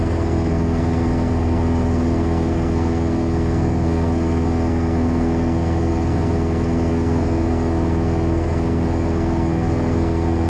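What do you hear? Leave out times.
Single-engine propeller aircraft's piston engine running steadily at high power through the takeoff and climb-out, heard inside the cockpit.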